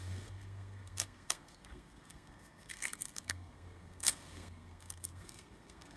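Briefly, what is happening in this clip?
Small clicks and crinkles of handling a piece of holographic nail transfer foil and a nail tool over the nails.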